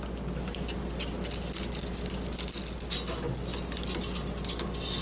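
Scattered light clicks and ticks of 8mm film being pulled out of an Elmo projector's gate and off its sprocket wheels, the gate door and film rattling against the metal mechanism.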